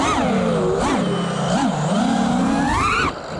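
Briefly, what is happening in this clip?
Brushless motors and propellers of an Armattan Rooster FPV quadcopter, heard from its onboard camera, whining and sweeping rapidly up and down in pitch as the throttle is punched and eased.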